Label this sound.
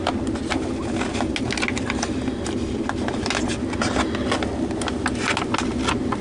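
plastic film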